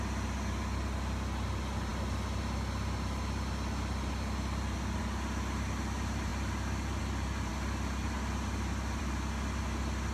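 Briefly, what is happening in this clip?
Van's RV-10 light aircraft's piston engine and propeller droning steadily, heard inside the cockpit.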